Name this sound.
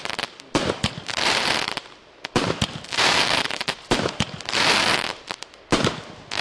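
fireworks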